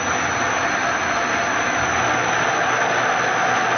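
Steady mechanical hiss and low hum, like a machine or fan running, with a faint constant high whine.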